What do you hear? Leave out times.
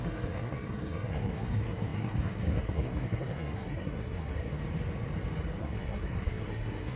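Freight train passing.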